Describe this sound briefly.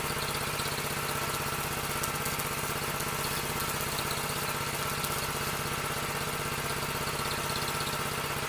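A small engine running steadily, with an even drone that does not change.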